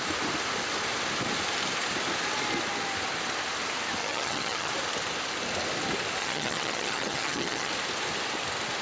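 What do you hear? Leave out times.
Steady rush of heavy surf breaking, with the engine of a motorised outrigger fishing boat running low underneath.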